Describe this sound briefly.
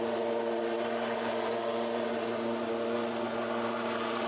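Grob G120TP's Rolls-Royce 250 turboprop engine and three-blade propeller idling on the ground, a steady whining drone.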